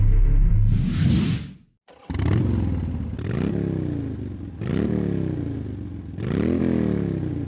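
A deep rumble with a whoosh for the logo, cutting off about two seconds in; then a motorcycle engine revved four times, each rev rising quickly in pitch and dying away.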